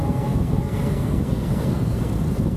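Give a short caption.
Steady low rumble of a vehicle on the move: road and engine noise, with wind noise on the microphone.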